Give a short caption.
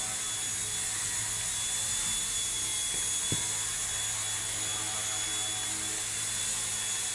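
Walkera Genius CP V2 micro collective-pitch RC helicopter in flight.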